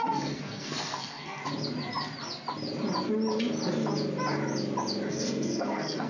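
Chickens: a steady run of short, high, falling peeps, several a second, typical of chicks, with lower clucking around the middle.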